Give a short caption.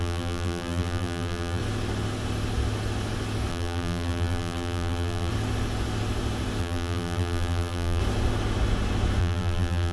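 Pickup truck driving on a gravel road: steady engine hum and tyre noise.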